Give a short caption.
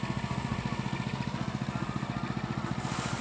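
Small Honda petrol engine driving a homemade rice-threshing machine by belt and pulley, running with a steady, rapid pulsing beat.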